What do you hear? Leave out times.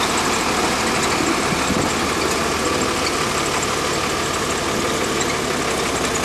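Engine of a 6x6 Praga trial truck running steadily under load at low speed as the truck crawls through deep ruts.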